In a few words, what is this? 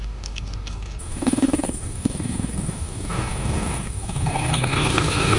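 snow leopard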